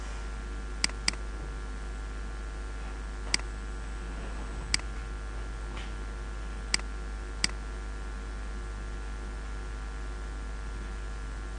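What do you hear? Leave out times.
Computer mouse clicking: sharp single clicks at irregular intervals, about sixteen in all.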